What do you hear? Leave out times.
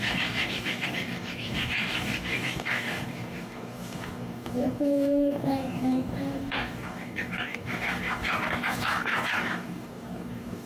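Crayon scribbling on paper over a wooden table: runs of quick scratchy back-and-forth strokes, with a few sharp taps.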